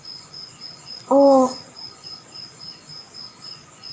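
A cricket chirping steadily in the background, an even train of faint high chirps at about three a second. About one and a half seconds in, a voice says the letter "O" once, the loudest sound.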